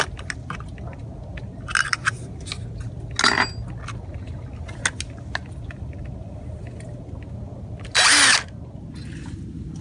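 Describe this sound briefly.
Intermittent work noises on a metal rain gutter and its long replacement screws: scrapes, clinks and knocks.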